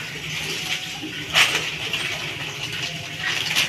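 Light clinks of small metal dish-mount parts, nuts and bolts being handled, with two short sharp clicks, one about a second in and one near the end.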